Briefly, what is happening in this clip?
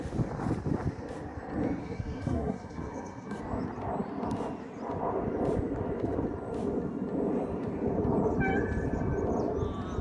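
Wind buffeting the microphone over the distant rushing of a radio-controlled E-flite Habu STS electric ducted-fan jet in flight.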